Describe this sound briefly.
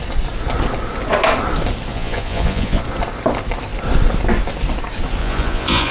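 Stockpot of boiled chicken still bubbling faintly just after the burner is shut off.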